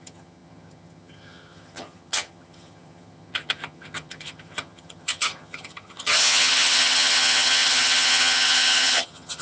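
Milwaukee cordless drill driver with a socket extension running steadily for about three seconds to back out a bolt on the coil-pack cover, then stopping abruptly. Light metallic clicks of the socket and bolt being handled come before it and again near the end.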